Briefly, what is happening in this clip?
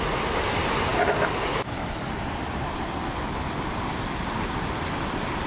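Steady noise of breaking ocean surf and churning white water.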